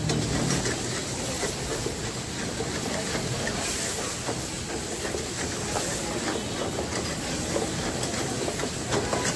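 Chicken karahi sizzling and frying hard in a steel wok over a gas burner on high flame, a steady hiss, with a metal ladle scraping and clicking against the pan now and then. A brief high chirp just after the start.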